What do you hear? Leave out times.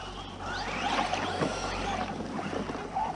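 Radio-controlled cars driving over dirt and dry leaf litter, tyres rustling and crackling through the leaves.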